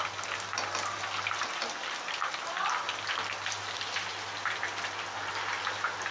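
Batter-coated fish pieces deep-frying in hot oil in a kadhai on a high flame: a steady sizzle with many small crackles and pops.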